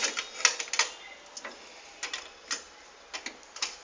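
A series of sharp, irregular taps and clicks. A loud cluster comes in the first second, then single clicks follow every half second or so.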